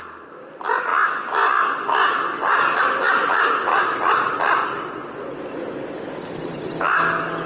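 A crow cawing: a quick run of about a dozen caws over four seconds, then a pause and one more loud caw near the end.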